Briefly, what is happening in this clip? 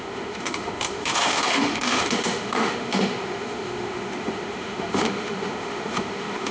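Plastic vapor barrier being peeled off a car door's inner panel.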